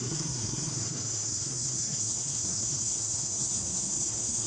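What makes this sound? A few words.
traffic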